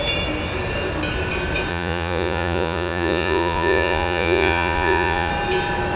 Farnital, Schweiz - Farnital-Farmer
Cowbells and a farmer calling his cows in the evening. Insects making noises.
Recorded with the internal stereo mikrophone of Tascam DR-100 MKII.
Reichenbach im Kandertal, Switzerland